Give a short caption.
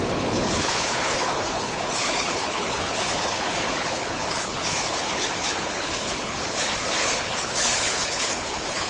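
Loaded freight wagons of a passing train rolling by at close range: a steady rumble and rattle of steel wheels on rail, with scattered clacks as the wheels cross rail joints.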